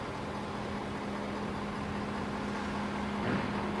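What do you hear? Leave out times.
Ford F550's 6.7-litre Power Stroke turbo-diesel V8 running at a steady idle while the truck is eased under the camper.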